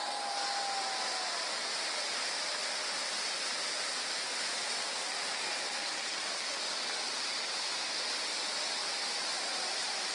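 Ground fireworks spraying sparks: a loud, steady rushing hiss of burning fountains and crackling spark clusters, with a thin whistle sliding down in pitch near the start.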